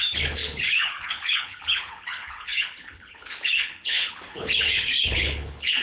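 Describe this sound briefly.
Several budgerigars chattering and warbling, with quick chirps and harsh squawks coming in irregular bursts with short pauses.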